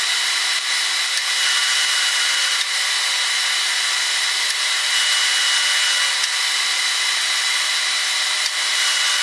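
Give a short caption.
Metal lathe turning a 40Kh steel bar between centres, the cutting tool working the spinning steel in a steady machining noise. A few thin high tones run steadily through it.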